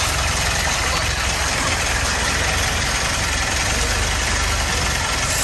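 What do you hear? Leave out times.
Mitsubishi Strada pickup's engine running low and steady as the truck creeps and turns.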